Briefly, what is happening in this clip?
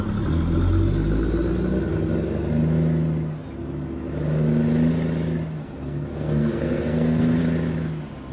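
Peterbilt 379's Caterpillar 3406E diesel pulling away and working up through the gears of its 18-speed transmission, heard inside the cab. Engine pitch and a high turbo whistle climb with each gear.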